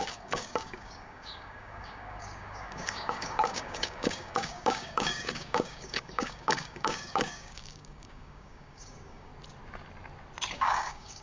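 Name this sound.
chopping knife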